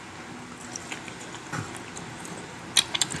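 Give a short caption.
Mouth sounds of people eating pizza: chewing, with scattered smacks and clicks.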